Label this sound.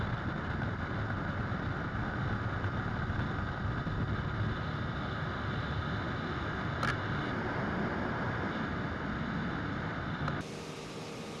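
motorcycle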